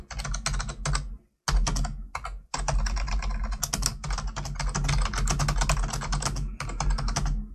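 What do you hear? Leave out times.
Fast, steady typing on the HP Wireless Keyboard 300's membrane keys.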